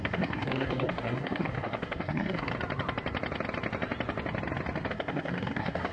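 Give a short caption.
A small engine running steadily with a rapid, even chugging, with voices faintly behind it.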